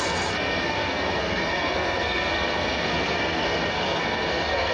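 PKP Intercity passenger coaches rolling steadily past on the rails: a continuous wheel-on-rail rolling noise with faint steady high tones above it.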